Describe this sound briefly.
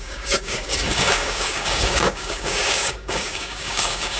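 Soft rubbing and scraping from handling painting materials at the work table.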